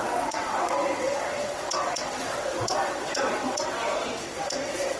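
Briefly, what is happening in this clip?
iPod Touch on-screen keyboard key clicks.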